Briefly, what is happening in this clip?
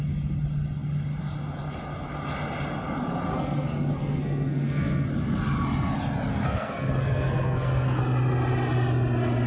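ATR 72-500 twin turboprop (Pratt & Whitney PW127 engines) at takeoff power.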